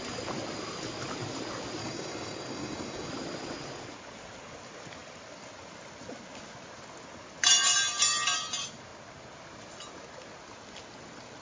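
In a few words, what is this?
stream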